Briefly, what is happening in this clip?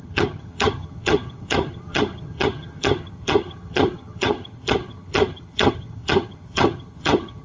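Mallet blows driving a needle bearing into the swing arm pivot of a 1976 Yamaha RD400.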